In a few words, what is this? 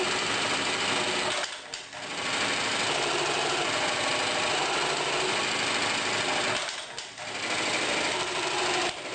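sewing machine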